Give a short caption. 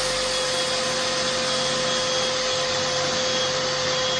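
Shop vacuum running steadily, extracting dust from a small rotary tool held on a seam in the fibreglass mould, with a steady high whine over the rush of air.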